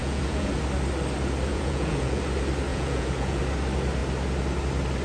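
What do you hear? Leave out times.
Helicopter flying over, a steady low drone of rotor and engine, over the even rushing noise of a flooded river.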